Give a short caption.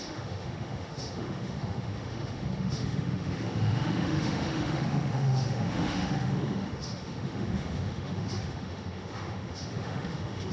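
Street ambience.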